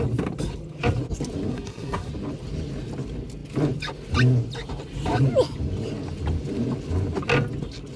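Crab pot being hauled aboard a small boat and its rope pulled in by hand: irregular knocks and scrapes of the pot and line against the hull, over a steady low hum from the boat's outboard motor.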